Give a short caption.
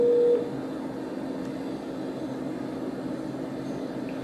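Telephone ringback tone through a smartphone's speaker.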